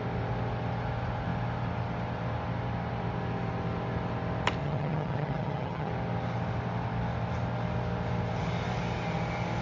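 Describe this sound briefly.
An engine running steadily at an even speed.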